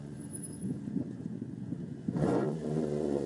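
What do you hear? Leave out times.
Unmuffled exhaust of a 2007 Jeep Wrangler JK's 3.8-litre V6, running through a turn-down tip with no muffler.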